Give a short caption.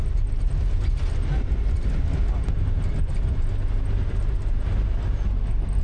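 Cabin noise inside a shuttle minibus driving on a rough dirt road: a loud, steady low rumble of engine and road.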